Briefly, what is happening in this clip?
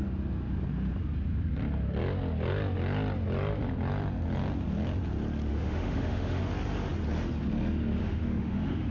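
ATV engine running close by at trail speed, the throttle rising and falling, with clatter and knocks as the machine jolts over rocks and ruts.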